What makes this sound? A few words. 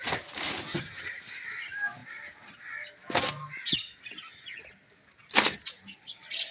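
dung cakes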